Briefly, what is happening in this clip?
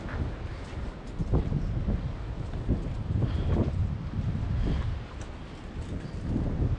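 Wind buffeting the microphone as a steady low rumble, with scattered knocks and clicks.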